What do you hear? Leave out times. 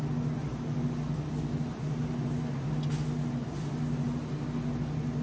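Steady low hum of a refrigerated produce display case's cooling unit.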